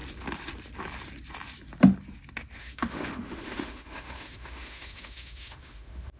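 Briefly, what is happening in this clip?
Gym chalk mixed with charcoal powder being crushed and squeezed by hand, crunching and crumbling in an uneven run, with two sharp, louder crunches.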